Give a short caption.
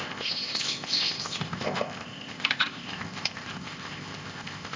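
Light rain pattering steadily, with scattered sharp taps and clinks as a glass bottle, a jar and a steel cup are set down and handled on a wooden camp table. A low steady hum runs underneath.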